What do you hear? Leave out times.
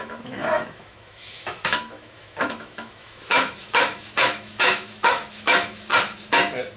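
Hammer blows on a Ford 9-inch axle shaft flange, driving the axle into its housing: a few separate knocks.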